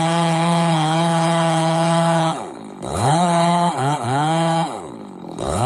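Two-stroke chainsaw with a long bar cutting steadily at full throttle in the back cut of a large tree being felled. About halfway through the throttle is let off and the revs drop, then it is revved up again with a couple of quick dips, drops once more, and climbs back to full revs in the cut near the end.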